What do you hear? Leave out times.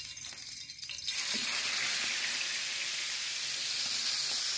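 Koi fish frying in hot oil, a steady dense sizzle.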